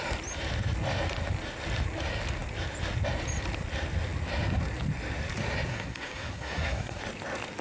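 Wind rumbling on a moving bicycle rider's camera microphone, a low rumble that swells and fades in irregular gusts, with faint ticks and road noise over it.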